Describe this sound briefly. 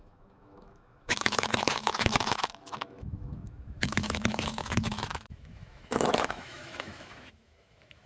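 A car tyre rolling over and crushing toys and soft objects on asphalt, heard as about five separate bursts of crackling and crunching, each starting and stopping abruptly.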